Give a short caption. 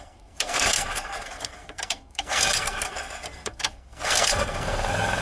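Champion 1200-watt open-frame generator (model 40048) being pull-started: about five pulls of the recoil starter, each a loud burst.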